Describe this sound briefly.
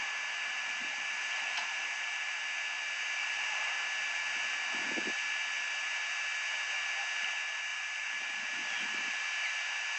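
Loud, steady rushing noise with a thin high whine running through it.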